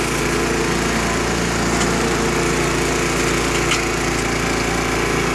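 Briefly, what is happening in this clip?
Craftsman 4-in-1 chipper/shredder yard vacuum's small gasoline engine running steadily as the machine is pushed over the lawn and into a layer of fallen leaves.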